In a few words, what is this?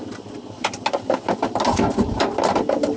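motorcycle seat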